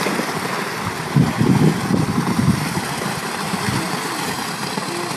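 Steady hiss of swimming-pool water and its fountain jet, with a few soft low sloshes of water near the middle.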